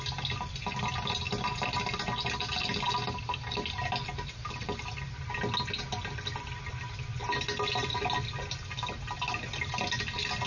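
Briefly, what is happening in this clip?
Bathwater slowly draining out of the tub, a steady trickle of running water.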